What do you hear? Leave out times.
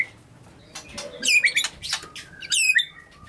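White-rumped shama (murai batu) singing: a varied run of loud whistled phrases, quick warbles and sharp notes.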